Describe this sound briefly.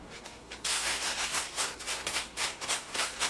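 Dry spaghetti being handled on a stainless steel tray: stiff strands rubbing, sliding and rattling against each other and the metal in irregular bursts, with a few quieter pauses.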